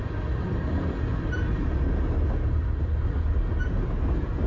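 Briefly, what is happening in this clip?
Freight train tank cars rolling past close by: a steady, loud rumble of steel wheels on rail.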